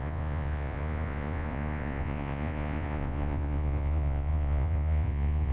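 2011 Aire-Flo 13 SEER heat pump outdoor unit running steadily in heat mode: a constant compressor hum under the rush of its condenser fan.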